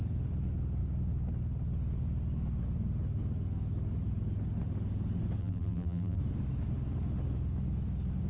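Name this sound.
motorcycle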